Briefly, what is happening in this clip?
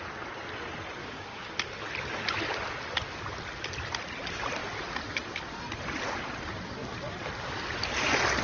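Small waves lapping in shallow water, a soft steady wash with scattered faint ticks.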